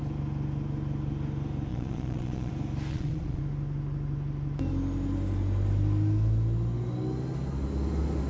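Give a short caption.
ADL Enviro 200 single-deck bus heard from on board, its diesel engine and gearbox running under way. The engine note steps through a series of gear changes as the bus pulls away.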